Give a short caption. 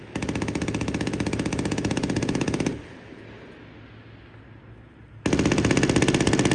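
Bradley fighting vehicle weapons firing on a range.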